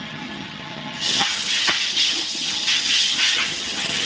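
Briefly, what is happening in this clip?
A steady low hum.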